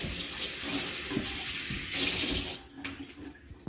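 Kitchen sink tap running as hands are washed under it, then shut off a little under three seconds in.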